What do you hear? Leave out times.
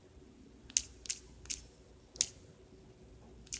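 Sharp taps of typing numbers on a smartphone's touchscreen keyboard, coming in short runs of three or four with brief pauses between, over a faint steady hum.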